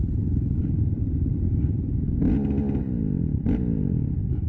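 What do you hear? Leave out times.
Honda 450 four-stroke motocross bike engine running hard under race throttle, its pitch climbing and dropping through the throttle and gear changes, with frequent sharp knocks throughout.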